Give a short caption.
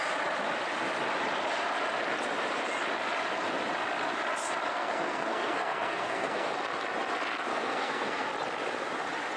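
Mil Mi-8-type twin-turbine helicopter flying past low overhead.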